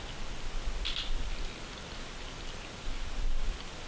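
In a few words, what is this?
computer mouse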